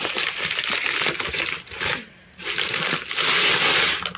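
Crinkly wrapping being crumpled and pulled open by hand, crackling in irregular bursts with a brief pause about two seconds in.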